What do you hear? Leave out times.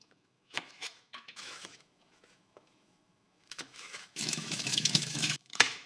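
Chef's knife chopping long green peppers on a cutting board.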